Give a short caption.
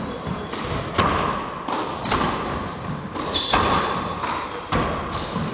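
Handball rally in an enclosed four-wall court.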